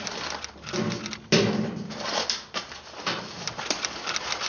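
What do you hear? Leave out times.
Plastic zip-top bags crinkling and rustling, with small items clicking and knocking on a hard tabletop as a bag of camping gear is emptied and sorted.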